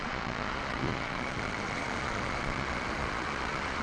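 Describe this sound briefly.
Heavy rain pouring onto a flooded street while cars and minibuses drive through the water, their tyres hissing and throwing up spray.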